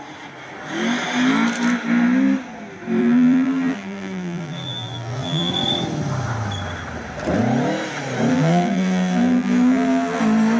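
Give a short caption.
Rally car engine revving hard as the car drives flat out along the stage, its pitch climbing and breaking at each gear change and lift.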